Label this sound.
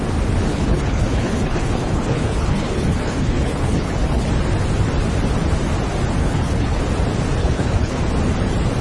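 waterfall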